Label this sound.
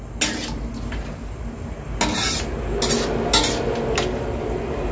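wok and spatula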